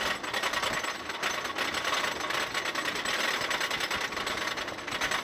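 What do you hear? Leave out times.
Wooden roller coaster train being hauled up the chain lift hill.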